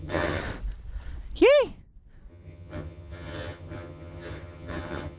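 Wind rushing over the microphone of a flying paraglider pilot, a steady low rumble that swells and fades. About one and a half seconds in, one short vocal exclamation whose pitch rises and then falls.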